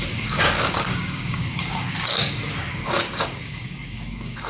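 Close-up biting and chewing of sea grapes (Caulerpa lentillifera seaweed), with about six sharp, crisp clicks as the beads are bitten.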